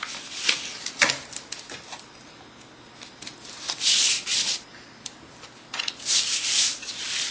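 Sheets of paper rustling as they are handled and leafed through, in several short bouts with a few crisp ticks, the longest about a second and a half near the end.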